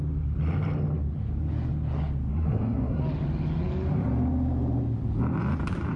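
Ford Mustang GT's V8 running steadily at low revs as the car creeps slowly past.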